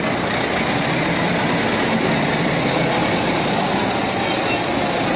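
Steady noise of jammed traffic on a flooded street, with vehicle engines running.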